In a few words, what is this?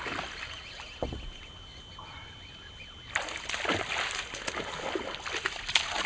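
fish splashing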